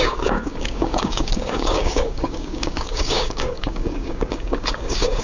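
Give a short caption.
Close-miked eating of soy-braised pork hock pulled apart by hand: biting and chewing, with many short wet clicks and smacks.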